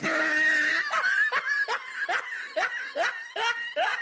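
Loud, high-pitched laughter: a drawn-out shriek for about the first second, then a rhythmic run of short 'ha' bursts, about two or three a second.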